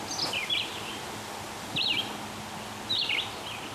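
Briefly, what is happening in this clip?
Songbirds chirping in woodland.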